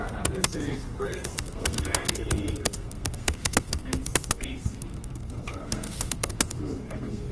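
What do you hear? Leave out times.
Typing on a Chromebook keyboard: a fast, uneven run of key clicks that goes on throughout.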